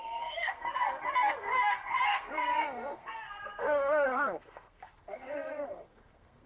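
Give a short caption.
Great black-backed gull calling: a fast series of about eight repeated calls.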